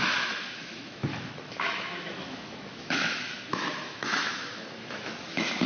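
Pickleball paddles striking a plastic ball in a rally: about eight sharp pops, spaced half a second to a second and a half apart, each ringing on in a large hall.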